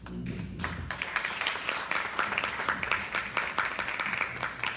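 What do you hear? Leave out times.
Group applause, many hands clapping.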